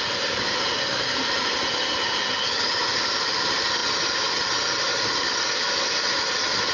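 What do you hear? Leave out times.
Electric hand mixer running steadily, its beaters whipping cream cheese and sweetened condensed milk in a glass bowl.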